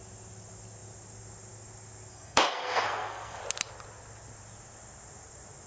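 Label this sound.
revolver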